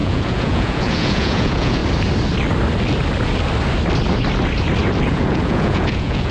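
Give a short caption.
Dirt bike running along a rough dirt track, its engine mixed with heavy wind buffeting on the helmet-mounted microphone, a steady loud rumble.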